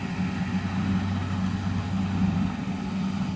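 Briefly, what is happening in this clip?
Kubota DC-70 rice combine harvester's diesel engine running at a steady working speed as the machine harvests, heard as an unbroken low hum.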